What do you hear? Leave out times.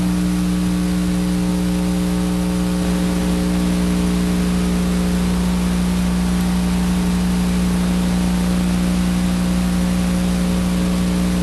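Steady electrical mains hum over hiss on the blank audio track of an old videotape.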